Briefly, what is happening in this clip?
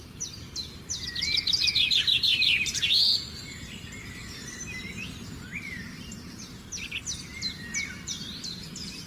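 Birds chirping.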